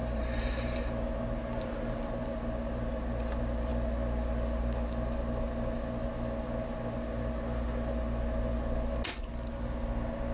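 A spring-loaded plunger solder sucker fires once with a sharp snap about eight and a half seconds in, pulling molten solder off a through-hole transistor's pin. A steady low electrical hum runs underneath.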